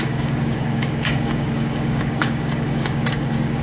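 A deck of tarot cards being shuffled by hand: a run of light, irregular card clicks, one sharper about a second in, over a steady low hum.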